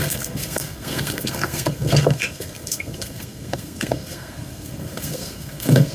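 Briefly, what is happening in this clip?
Sticky slime being stretched and squished by hand: scattered soft clicks and wet crackles.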